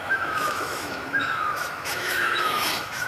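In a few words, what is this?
bird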